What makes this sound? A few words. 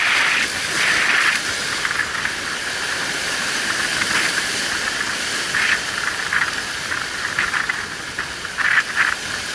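surf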